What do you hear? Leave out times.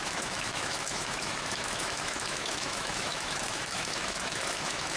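Steady rain falling: an even hiss with many sharp ticks of separate drops scattered through it.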